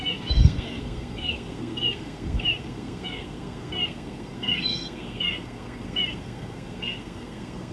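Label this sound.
bird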